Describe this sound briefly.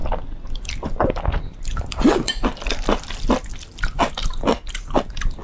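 Close-miked eating sounds: wet chewing and lip-smacking clicks of someone eating glazed pork belly and stir-fried noodles.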